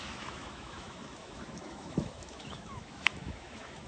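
Wind blowing across a phone microphone: an even rushing with a couple of low bumps, the loudest about two seconds in. A short high chirp sounds near the end.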